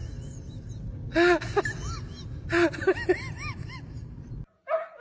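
Chihuahua whining in short cries that rise and fall in pitch, in two bursts, over a steady low rumble. About four and a half seconds in the rumble cuts off and a quick run of higher-pitched yips follows.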